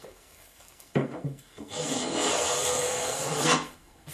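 Two light wooden knocks, then a hand molding plane taking one steady two-second shaving stroke along the edge of a wooden door frame, rounding over the molding profile. A short click near the end.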